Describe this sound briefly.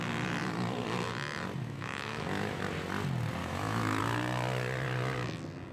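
Motocross bike engine revving hard around a dirt track, its pitch climbing and dropping again and again with throttle and gear changes, louder at moments as it passes closer.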